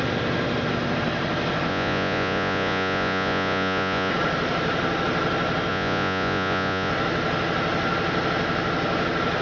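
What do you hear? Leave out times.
Hardinge CHNC I CNC chucker lathe running under power: a steady machine hum with a constant high whine.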